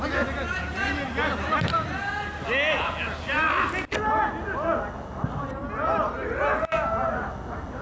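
Several voices shouting and calling at once across a football pitch, with a single sharp thump about two seconds in, the loudest sound.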